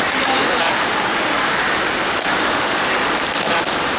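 A few faint, scattered clicks as an Alaskan malamute mouths a plush toy, over a steady hiss.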